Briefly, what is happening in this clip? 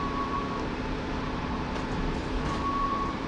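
Dennis Trident 2/Plaxton President double-decker bus under way, heard from inside the upper deck: steady diesel engine and road noise, with a high whine that comes and goes.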